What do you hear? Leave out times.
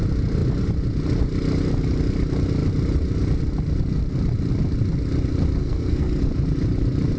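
Motorcycle engine running steadily at road speed, with loud wind noise on the helmet camera's microphone in strong crosswinds.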